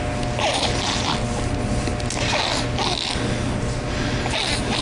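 Water in a baptismal font splashing and trickling in several short bursts as a hand dips into the bowl, with one sharp click midway.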